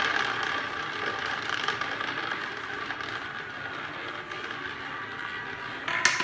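Roulette ball spinning around the wheel's track, a steady rolling whir that slowly fades, then about six seconds in it drops and rattles with a quick run of clicks as it bounces into the pockets.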